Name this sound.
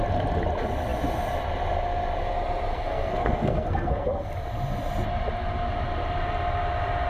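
underwater hum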